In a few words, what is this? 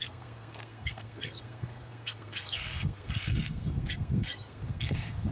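bird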